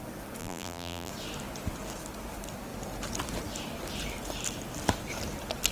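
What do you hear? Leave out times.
Fingers mixing rice and chicken curry on a plate.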